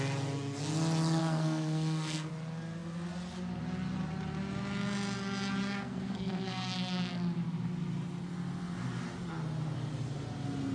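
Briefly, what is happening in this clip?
Several dirt-track race car engines running at racing speed, their pitch rising and falling as the cars accelerate and lift around the oval, with more than one engine heard at once.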